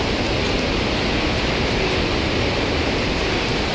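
Steady rushing wind, buffeting the microphone, with an uneven rumble underneath.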